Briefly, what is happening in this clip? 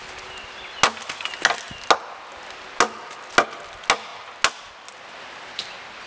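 A blade chopping into the trunk of a small standing tree: sharp strokes of metal biting wood, three in quick succession.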